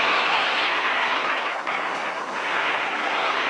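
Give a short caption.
Dual-sport dirt bike riding along a dirt trail: its engine under heavy wind noise on the on-board microphone. The level swells and falls.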